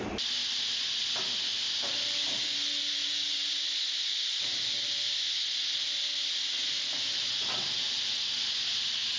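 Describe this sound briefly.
Sawmill machinery running.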